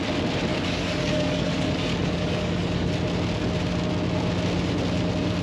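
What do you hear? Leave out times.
Inside the cab of a 2016 Kenworth T680 at highway speed: the steady drone of its PACCAR MX13 diesel engine mixed with road noise and rain on the windshield.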